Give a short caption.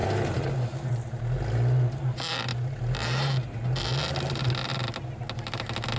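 Jeep Grand Cherokee engine revving up and down repeatedly under load as its tires spin and scrabble in snow, climbing a snowbank. Short rushes of tire and snow noise come with the harder throttle bursts.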